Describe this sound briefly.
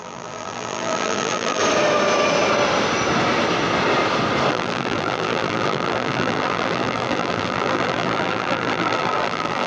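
Freight train of tank wagons passing close by.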